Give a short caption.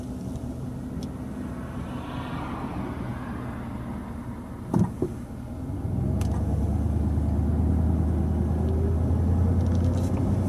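Car engine and road noise while driving.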